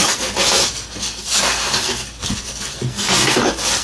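Plastic bag crinkling and rustling in irregular bursts as a resin 3D printer's red plastic cover is handled and pulled out of it, loudest a little after three seconds in.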